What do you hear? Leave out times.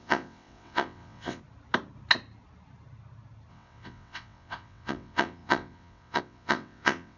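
A hammer driving nails into rough-sawn timber paling on the side of a deck.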